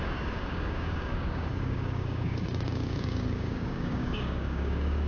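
Motorbike engine running under way with road traffic around it, heard from the back of the moving bike, with steady wind rumble on the microphone.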